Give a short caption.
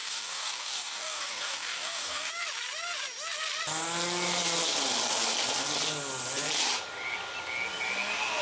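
Corded electric string trimmer running while it cuts tall, thick weeds, its motor whine dipping and rising over and over as the line bogs in the growth and recovers.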